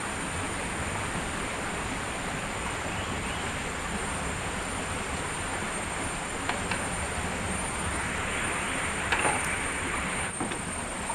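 Insects droning with one steady high-pitched tone, over an even hiss of forest ambience, with a few faint clicks in the second half.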